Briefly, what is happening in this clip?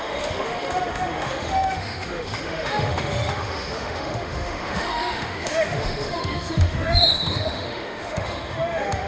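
Basketball game play on a hardwood gym floor: a ball bouncing in scattered knocks, a few short high squeaks, and continuous voices of players and spectators echoing in the large hall.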